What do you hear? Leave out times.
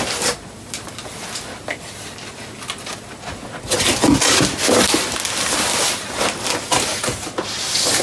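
Cardboard box being opened and unpacked by hand: tape and packaging torn and crinkled in irregular bursts.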